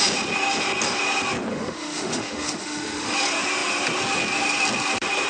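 Oyster dredge boat's machinery hauling up a chain-hung dredge basket of oysters: a steady mechanical clatter with a whining tone that drops out about a second in and comes back about three seconds in.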